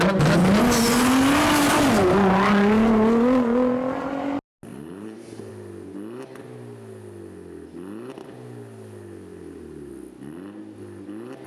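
For the first few seconds, a loud engine revving sound whose pitch rises and wavers, cutting off abruptly. After a brief gap, an Audi A1 1.4 TFSI's twin-charged (supercharger plus turbo) four-cylinder engine on a full aftermarket exhaust system is blipped repeatedly, its note rising and falling several times.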